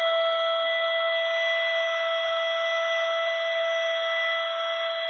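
Handheld cordless 3-in-1 mini vacuum and air duster running in vacuum mode at a CPU cooler fan: a steady, high motor whine over a rush of air.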